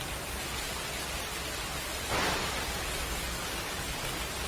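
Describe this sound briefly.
Steady heavy rain, an even hiss of falling drops.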